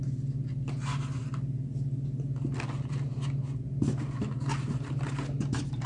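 Hot Wheels blister cards scraping and clicking against each other and the cardboard case as a hand digs one out of the stacked rows, over a steady low hum.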